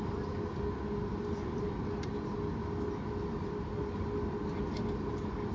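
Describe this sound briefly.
Steady engine noise of a Boeing 737 MAX 8's CFM LEAP-1B turbofans at taxi thrust, heard inside the cabin from a window seat behind the wing, with a constant hum of two steady tones.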